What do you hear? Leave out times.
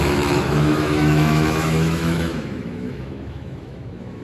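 Dirt bike engine revving as the bike rides past on a dirt track, its pitch rising and falling.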